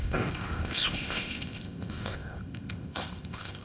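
Teeth biting into a hard candy-coated apple: a loud crunch about a second in, quieter crunching after it, and one sharp snap just after three seconds.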